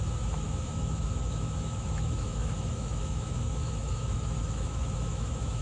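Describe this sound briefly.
A steady mechanical hum over a low rumble, with a few constant high-pitched tones held throughout and no change in level.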